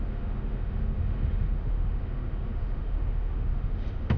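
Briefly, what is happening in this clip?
Off-road vehicle's engine idling while stopped on the trail, a steady low rumble.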